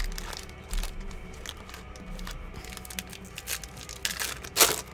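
Mosaic basketball card packs being torn open and their wrappers crinkled, a string of short crackles with one louder rip about five seconds in.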